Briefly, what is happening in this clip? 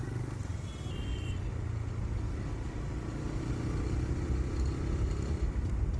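TVS Raider 125 single-cylinder motorcycle engine running under way, heard through heavy wind noise on the rider's microphone.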